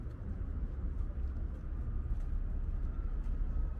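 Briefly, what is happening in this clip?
Outdoor ambience heard while walking: a steady low rumble, with faint clicks of footsteps and a faint thin high tone.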